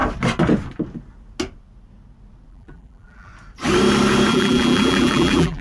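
A few short knocks from handling on the workbench, then after a pause a Ryobi cordless drill runs at one steady speed for about two seconds, starting and stopping abruptly near the end.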